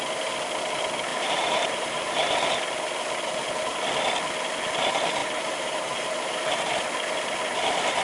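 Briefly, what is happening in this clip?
Milling machine running a 14 mm four-flute high-speed steel end mill as it cuts a flute into a steel workpiece.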